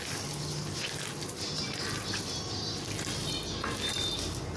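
A hand kneading and squishing chicken kofta mince with soaked bread on a plate: faint soft squelching, with a small click about a second in and another near four seconds.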